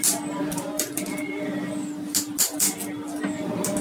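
Small wire cutters snipping through the thin copper wires of a Cat5 cable: a series of sharp clicks, two right at the start, a cluster of three about two and a half seconds in, and one more near the end, over a steady low hum.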